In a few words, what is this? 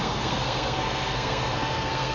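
fire engine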